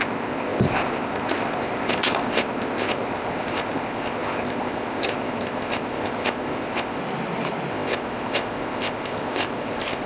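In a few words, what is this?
chewing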